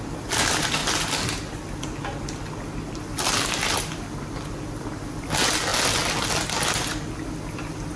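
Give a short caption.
Water crackers being laid one at a time onto a pan of simmering steamed-fish broth: a steady low simmer.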